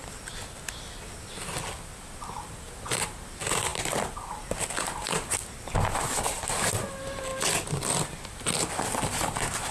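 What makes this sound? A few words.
packaging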